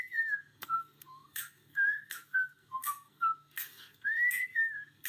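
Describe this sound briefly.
A cheerful whistled tune of short gliding notes.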